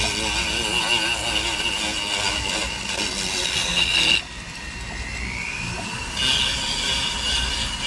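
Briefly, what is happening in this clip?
Foredom flex-shaft rotary tool with a sanding drum, sanding a carved wooden fish body. Its high whine comes and goes in spurts as the drum works the wood, and it rises in pitch a couple of times.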